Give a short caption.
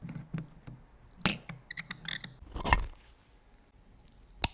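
Small metal watchmaker's tools clicking and scraping against a Tissot watch's case and dial while it is taken apart. About five sharp separate clicks, with softer scraping and handling between them.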